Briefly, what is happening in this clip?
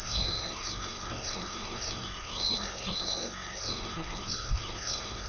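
Steady high-pitched drone of insects, with scattered short bird chirps.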